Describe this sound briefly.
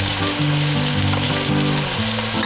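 Chicken pieces with garlic and oyster sauce sizzling in a hot wok, stirred with a wooden spoon, with a few sharp taps of the spoon against the wok.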